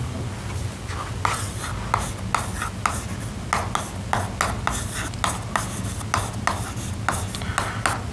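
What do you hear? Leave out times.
Chalk writing on a chalkboard.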